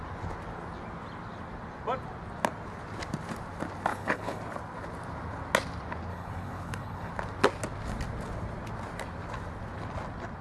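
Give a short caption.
A softball smacking into leather fielding gloves.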